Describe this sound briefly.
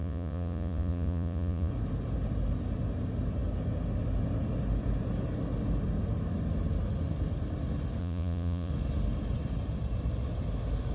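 Heavy diesel earthmoving machinery running steadily under load.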